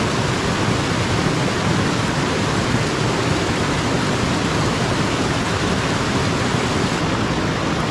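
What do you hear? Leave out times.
Small forest stream tumbling over rocks into a little waterfall.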